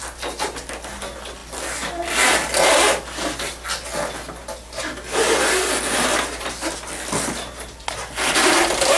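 Scuffing and rubbing from slow steps taken in full-leg braces (KAFOs): shoes dragging and scraping on the floor, in four drawn-out bouts about three seconds apart.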